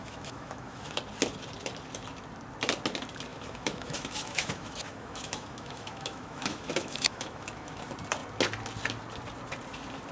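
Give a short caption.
Hollow plastic ball-pit balls clicking and crackling irregularly as two poodle puppies bat, bite and scatter them in play.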